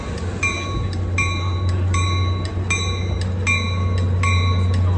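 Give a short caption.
A Caltrain commuter train pulls into the station.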